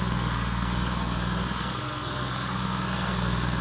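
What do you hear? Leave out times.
A vehicle's engine runs steadily as it drives slowly over rough ground, heard from inside the cab.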